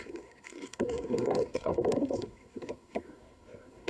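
Handling noise from a plastic toy train engine being unscrewed with a screwdriver: irregular small clicks, taps and scrapes of metal and plastic, with a cluster of them from about a second in.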